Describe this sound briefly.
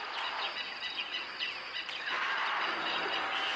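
Many birds chirping and calling at once in a morning chorus over a steady outdoor hiss. The chirping swells in louder patches a few times.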